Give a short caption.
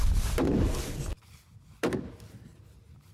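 Heavy wooden mallet pounding a timber beam-and-post joint to drive it home.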